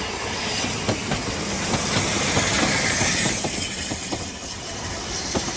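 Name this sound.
steam train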